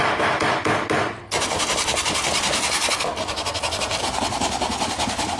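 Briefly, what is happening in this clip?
Wooden box edge being smoothed by hand with rapid back-and-forth rubbing strokes of an abrasive tool. A few separate strokes come first.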